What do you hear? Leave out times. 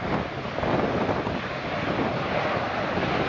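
Airliner engines running.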